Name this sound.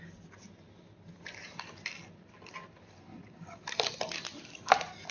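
booster pack wrapper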